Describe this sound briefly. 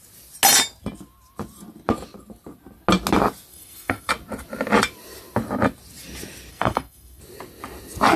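Metal parts of an old curling iron clinking and knocking against each other and on the wooden bench as it is taken apart by hand.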